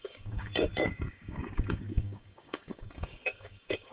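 Metal spatula scraping and knocking against a steel kadai while a masala is stirred and fried, in irregular clinks. The loudest strike comes about a second in and leaves a short metallic ring.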